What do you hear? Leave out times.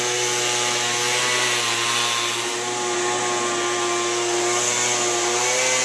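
An engine running steadily, its pitch wavering slightly, under a high hiss.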